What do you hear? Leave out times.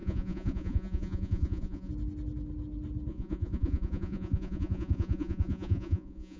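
Wax crayon rubbing back and forth on paper as a colouring page is shaded in, over a steady low hum.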